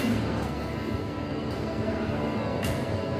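Steady rumbling background noise of a busy gym, with two short knocks, one near the start and one near the end.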